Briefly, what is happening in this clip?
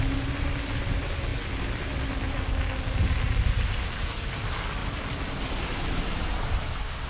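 Wind rumbling on the action-camera microphone over steady city street traffic noise.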